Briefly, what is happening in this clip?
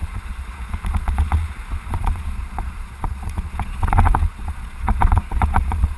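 Mountain bike rolling down a bumpy dirt trail, recorded by a camera on the bike or rider: a steady low wind rumble on the microphone.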